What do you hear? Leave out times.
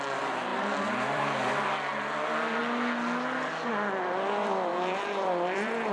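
Several folkrace cars' engines revving hard on a gravel track, their pitches wavering up and down as the cars accelerate and lift through the corner, over tyre and gravel noise.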